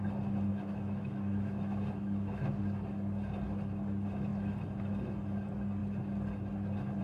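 Midea front-loading washing machine running, its motor and drum giving a steady low hum with a whirring rush over it.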